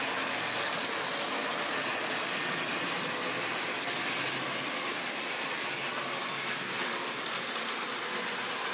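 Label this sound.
model train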